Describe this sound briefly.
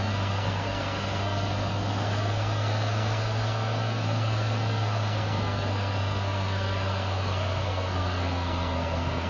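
Caterham Seven's engine pulling steadily at cruising speed, heard from the open car over wind and road noise.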